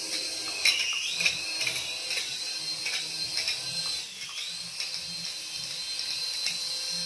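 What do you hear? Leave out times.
Small toy RC helicopter's electric motors and coaxial rotors whirring with a high whine that repeatedly dips and recovers as its speed changes.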